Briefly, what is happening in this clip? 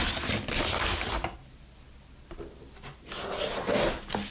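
Paper and cardboard packaging being handled.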